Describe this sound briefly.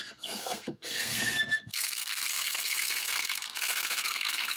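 Hand scraper scraping old paint and finish off the wooden top of a credenza. A few separate faint scrapes come first.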